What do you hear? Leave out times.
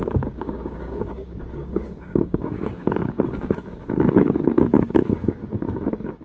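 Handling noise from a handheld phone camera being moved and repositioned.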